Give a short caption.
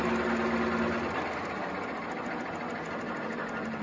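Napkin paper folding and cutting machine running at speed: a steady mechanical whirr and rattle.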